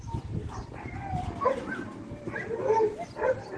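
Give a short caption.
Several dogs barking in short, quick calls as they play.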